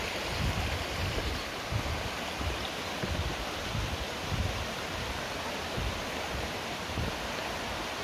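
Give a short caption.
Shallow stream running over rocks, a steady wash of water.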